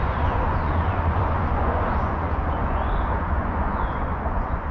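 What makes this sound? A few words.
traffic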